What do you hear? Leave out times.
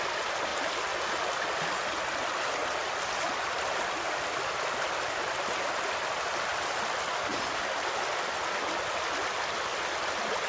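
Shallow stream running over a rocky riffle: a steady rush of water.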